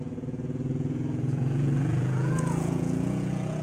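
An engine running, growing louder over the first two seconds and then holding steady.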